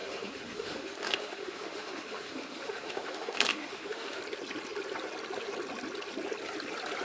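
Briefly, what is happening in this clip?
Mountain stream water running steadily over granite rocks.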